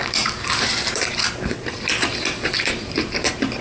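Close-up chewing of a mouthful of fried chicken and cornbread waffle: wet mouth clicks and small crunches, irregular and several a second.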